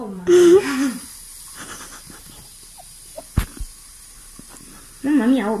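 Aerosol can of shaving foam spraying foam into a plastic bowl, a steady hiss that runs for several seconds. A short vocal sound comes near the start, a single sharp click falls in the middle, and speech starts near the end.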